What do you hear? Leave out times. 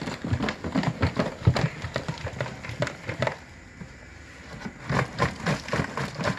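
Fish and blue swimmer crabs tumbling out of a black rubber container onto a plastic feed sack: a dense run of wet slaps, thuds and shell clicks. It comes in two spells.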